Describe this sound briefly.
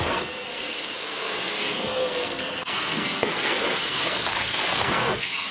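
Indistinct voices over a steady outdoor noise, with no clear words.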